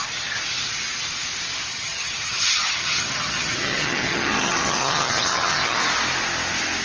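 Water from a garden hose spraying onto a bicycle, a steady hiss, with a vehicle passing by about halfway through, its engine swelling and then falling away in pitch.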